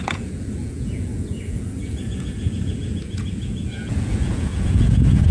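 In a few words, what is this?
breath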